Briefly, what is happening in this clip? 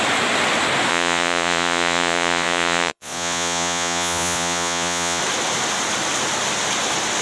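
Heavy rain falling steadily, with water pouring off the roof edge.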